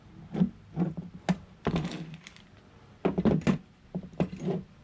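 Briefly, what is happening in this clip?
Irregular small clicks, taps and knocks of a Subaru WRX clutch pedal assembly being handled as a small bushing is pinched and worked into the pedal's opening.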